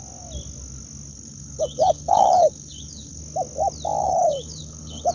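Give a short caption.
A dove cooing over and over, in short arched coos that come in quick groups of two to four.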